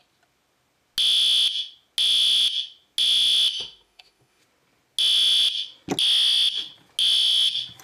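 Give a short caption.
System Sensor P2R (SpectrAlert Advance) horn strobe sounding in the temporal pattern.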